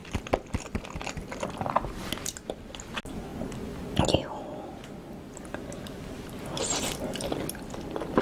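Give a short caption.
Biting and chewing pig's tail, gnawing the meat off the bone: a dense run of wet, crackly mouth sounds.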